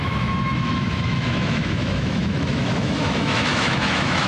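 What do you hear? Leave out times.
Qatar Boeing 777's twin GE90 jet engines passing by.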